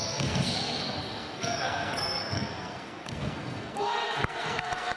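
Live basketball play in a gym hall: the ball bouncing, sneakers squeaking on the court floor, and players calling out, all echoing in the hall. A run of sharp knocks comes near the end.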